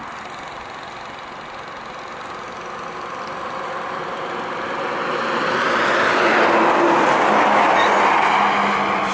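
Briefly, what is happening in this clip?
Heavy diesel trucks passing one after another on a highway, engine and tyre noise swelling as each approaches and fading as it goes by.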